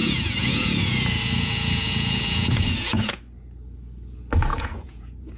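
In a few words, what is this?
drill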